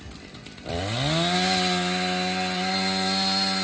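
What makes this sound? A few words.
chainsaw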